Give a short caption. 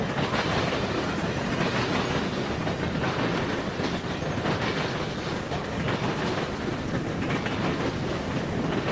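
Long freight train of open-top cars rolling past at steady speed: the steady rumble of the cars with a rhythmic clickety-clack of wheels passing over rail joints.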